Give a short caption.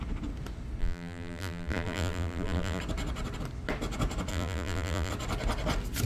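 A coin scratching the latex coating off a paper scratch-off lottery ticket: a few light taps, two sharper clicks.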